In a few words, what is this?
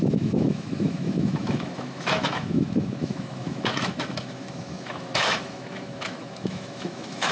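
log crane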